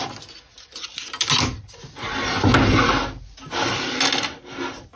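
Hands handling cables and metal machine parts: scraping and rustling, with several sharp metallic clinks. The loudest clink comes a little past the middle.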